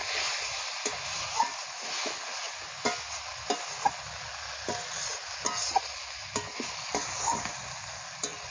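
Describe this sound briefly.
Metal spatula scraping and clinking against a metal kadai as potato chunks are stirred and sautéed in spiced oil, over a steady frying sizzle.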